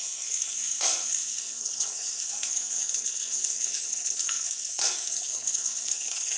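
Butter and olive oil sizzling steadily in a frying pan while chunks of browned meat are lifted out with metal tongs. Two sharp clinks of the tongs come about a second in and again about four and a half seconds in, with a few fainter taps between.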